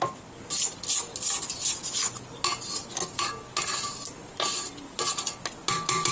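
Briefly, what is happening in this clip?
Spatula scraping the sides of a stainless steel stand-mixer bowl and the flat beater, a run of irregular scrapes and light clinks, with the mixer switched off. This is scraping down the creamed butter and egg mixture between mixing steps.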